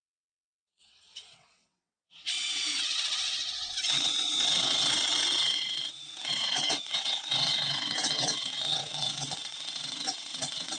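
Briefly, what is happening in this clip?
DeWalt DCF850 cordless brushless impact driver driving a twist drill bit into a metal bar in three runs.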